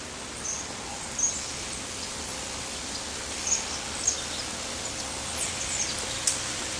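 Outdoor ambience: a steady faint hiss with a few short, high chirps and ticks scattered through it.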